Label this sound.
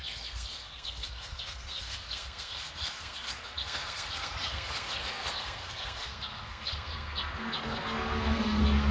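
bird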